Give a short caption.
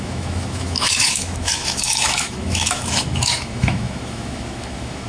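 Crushed ice poured from a drinking glass into a glass blender jug.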